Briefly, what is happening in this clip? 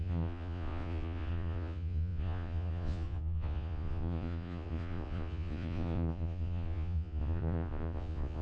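Wind buffeting a GoPro's microphone together with bike tyres rolling over a dirt trail during a mountain bike descent.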